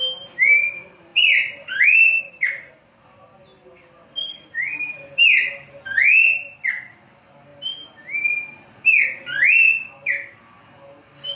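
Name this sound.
babbler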